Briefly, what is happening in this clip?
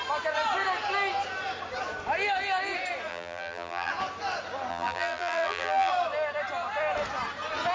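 Several people talking and shouting at once, their voices overlapping throughout, over a low steady hum.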